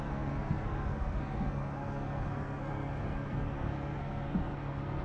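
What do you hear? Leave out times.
A motor drones steadily over wind on the microphone.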